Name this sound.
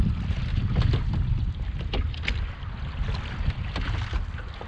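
wind and water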